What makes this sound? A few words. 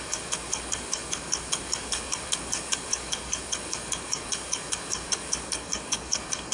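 stopwatch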